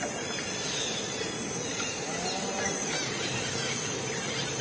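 Forest ambience: a steady high-pitched insect drone with faint, scattered bird calls.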